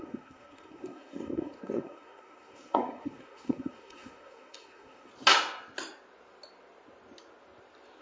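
Eating sounds over bowls of Maggi curry instant noodles: chopsticks and a spoon clinking and scraping against the bowls, with short slurps and chewing. The loudest single burst comes just past halfway, then only small clicks follow.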